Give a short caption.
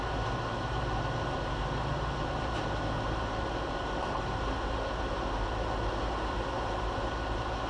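Milling machine running steadily, a constant motor and spindle hum during spot-drilling of a bolt-hole pattern.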